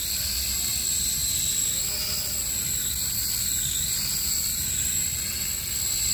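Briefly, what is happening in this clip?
JJRC H98 quadcopter's motors and propellers buzzing in flight, heard through its own onboard camera, the pitch wavering up and down as the throttle changes, with a steady high tone alongside.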